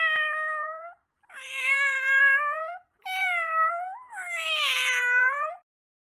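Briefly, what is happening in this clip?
Domestic cat meowing.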